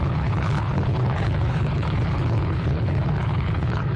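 F-35 fighter's single F135 jet engine running at high power on the runway ahead of an afterburner takeoff: a steady, loud, deep rumble.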